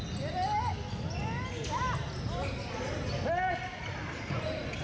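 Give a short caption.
Basketball game sounds in a large gym: a ball bouncing on a hardwood court, with the voices of players and spectators throughout.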